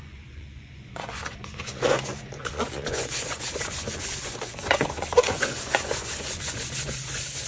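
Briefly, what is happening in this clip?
Hands rustling and rubbing on the paper pages of a thick phone book, smoothing the open pages flat.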